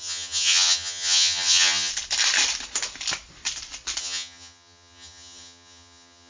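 Shiny foil wrapper of a 2019 Bowman Platinum baseball-card pack being torn open and crinkled by hand. It starts about half a second in and dies away about four and a half seconds in.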